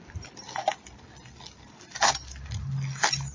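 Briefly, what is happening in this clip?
Electric kick scooter rolling over cracked asphalt.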